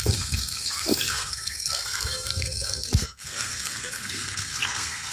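Tilapia sizzling in oil on a dosa griddle: a steady frying hiss, with one sharp knock about three seconds in.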